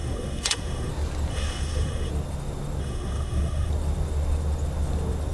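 A single sharp click about half a second in, over a steady low rumble.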